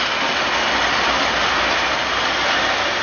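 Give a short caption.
Diesel locomotive running past close by.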